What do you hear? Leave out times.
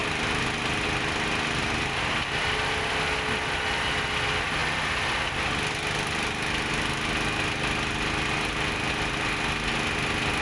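Engine of a small oil-well drilling rig running steadily.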